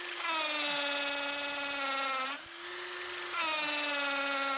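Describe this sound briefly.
INGCO CIDLI20025 20 V cordless impact drill running in impact (hammer) mode, an 8 mm masonry bit boring into a concrete wall.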